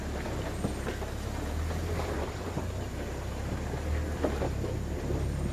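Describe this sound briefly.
Four-wheel-drive pickup truck's engine running under load on a rough dirt track, with wind noise and occasional sharp knocks from the truck body over bumps.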